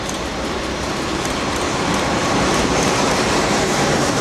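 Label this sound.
freight train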